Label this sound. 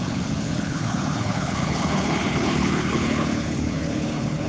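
vehicle engine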